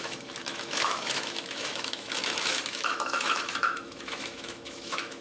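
Frozen strawberries being scooped out of a plastic bag into a cup: a run of irregular hard clacks and clinks of frozen fruit, with the bag rustling.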